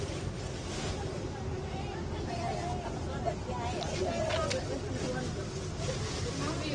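Busy small restaurant ambience: indistinct voices of other people over a steady low rumble, with a few sharp clicks about four and a half seconds in.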